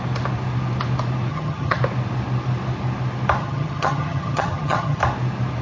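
Switches and buttons on a Jumper T18 radio transmitter clicking as they are worked. A few faint clicks come first, then five sharper clicks about half a second apart in the second half, over a steady low hum.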